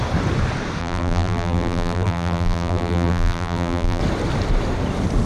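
Small waves washing through shallow surf, with wind blowing on the microphone.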